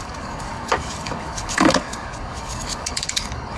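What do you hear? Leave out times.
Sharp metal clicks and clacks from a hand crimping tool being worked on a butt connector on 12-gauge wire.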